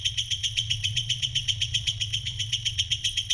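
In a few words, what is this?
lovebird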